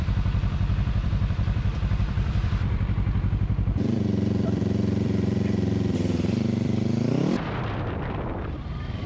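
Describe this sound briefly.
Sport motorcycle engine running while riding in traffic, steady at low revs.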